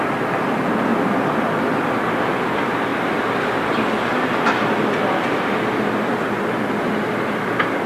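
Steady hiss of the steam locomotive 46100 Royal Scot standing at the platform with its train, with a couple of sharp clicks, one about halfway through and one near the end.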